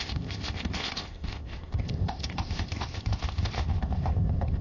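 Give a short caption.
Plastic packaging crinkling and clicking as a multipack of drink boxes is handled.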